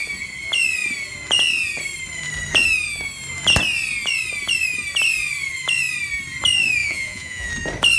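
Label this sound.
firework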